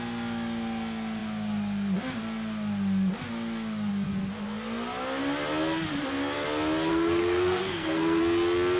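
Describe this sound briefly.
Honda CB1000R's inline-four engine running through a Delkevic 14-inch oval carbon-fibre silencer on a dyno. The revs ease down for about half the time with a couple of brief breaks.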